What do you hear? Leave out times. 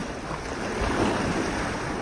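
Ocean surf: waves washing in and breaking.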